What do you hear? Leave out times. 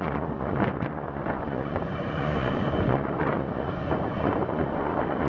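Wind buffeting the microphone over the steady low hum of a ship's engines as the vessel manoeuvres away from its berth.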